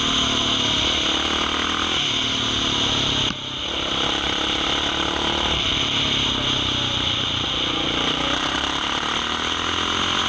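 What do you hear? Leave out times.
Dirt bike engine running on the road, its revs repeatedly climbing and dropping back as the rider accelerates and shifts, over a steady hiss.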